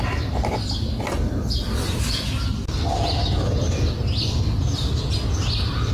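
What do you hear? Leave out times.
Clicks and knocks of a small cable plug being handled and pushed into a charger's plastic socket.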